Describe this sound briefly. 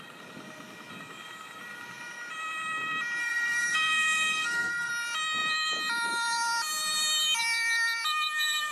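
Several emergency-vehicle sirens from a police motorcycle-escorted convoy, sounding overlapping alternating two-tone (high-low) wails.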